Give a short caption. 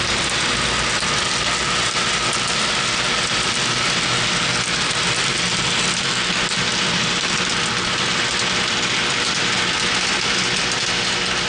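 Model train rolling along the layout track.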